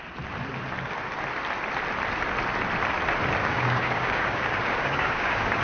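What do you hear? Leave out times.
Large concert-hall audience applauding.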